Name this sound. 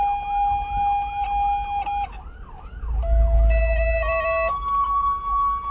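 siren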